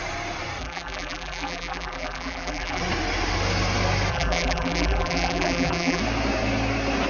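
Escorts Digmax backhoe loader's diesel engine running, rising to a louder, heavier run about two and a half seconds in.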